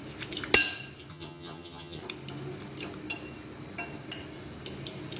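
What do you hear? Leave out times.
Metal spoon clinking rapidly against a glass bowl as eggs and chopped vegetables are beaten for an omelette.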